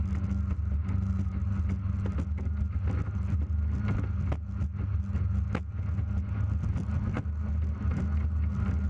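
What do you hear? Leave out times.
J Hydro racing hydroplane's outboard engine running steadily at racing speed, heard close up from on board over rushing wind and water noise.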